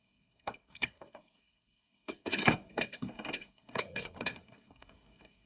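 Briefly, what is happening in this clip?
Light clinks and clicks from the parts of a compact fluorescent ceiling light being handled: its circular glass tubes, metal pan and mounting clips being fitted together. The clicks come in scattered bunches.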